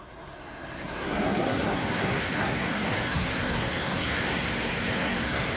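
Shinkansen bullet train passing at speed close by. The rushing noise of wheels and air swells over the first second and a half, then holds loud and steady.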